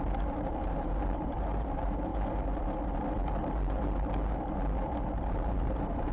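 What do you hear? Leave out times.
Steady wind rumble on the microphone of a camera moving along a road, with the constant hum of tyres rolling on tarmac underneath.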